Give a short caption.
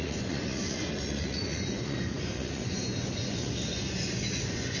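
Union Pacific double-stack container train passing close by: steady rolling rumble of the well cars' steel wheels on the rails, with faint high-pitched wheel squeal now and then.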